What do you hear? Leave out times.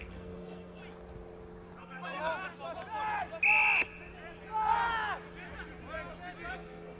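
Players shouting during an Australian rules football contest.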